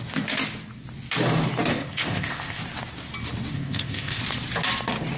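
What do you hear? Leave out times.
Ratchet strap buckle being worked by hand, clicking at irregular intervals as the strap is tightened around the water heater.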